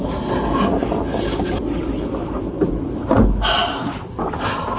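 Rustling and rubbing as a person shifts about in a car seat in a puffer coat, with a dull thump about three and a half seconds in.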